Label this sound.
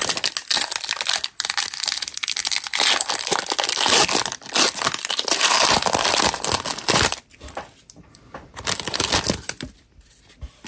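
card pack wrapper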